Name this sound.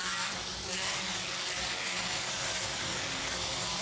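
power grinder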